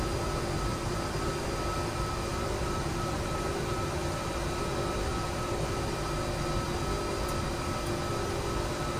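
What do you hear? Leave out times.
Steady flight-deck noise of an Airbus A330-300 airliner: an even rush of air and engine noise with a steady hum and a fainter higher tone running through it, unchanging throughout.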